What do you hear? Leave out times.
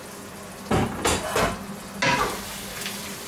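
Off-screen clatter of metal utensils against cookware: half a dozen sharp clinks and scrapes at uneven intervals.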